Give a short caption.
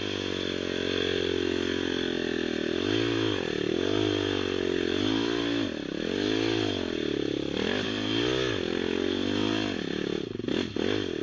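Sport quad's engine revving up and down over and over, with clattering and scraping from the machine over rough ground as it climbs a steep, rutted dirt trail.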